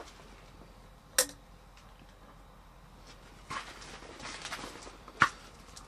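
A camping kettle and plastic bowl being handled. A metallic clink comes about one and a half seconds in, then some rustling, and a sharper knock near the end, all over a steady low hiss.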